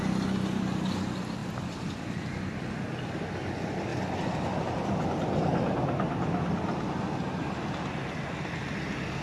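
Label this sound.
vehicle engine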